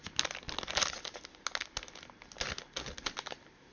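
Plastic snack packaging crinkling as it is handled in the hands, in several short bursts that die away near the end.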